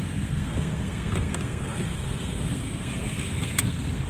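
Car driving on a wet road, heard from inside the cabin: a steady low rumble of engine and tyres, with a few light ticks.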